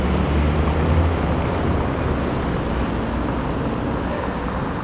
Berlin: Vermessungspunkt Friedel- / Pflügerstraße - Klangvermessung Kreuzkölln ::: 07.07.2012 ::: 01:18
7 July 2012, 01:18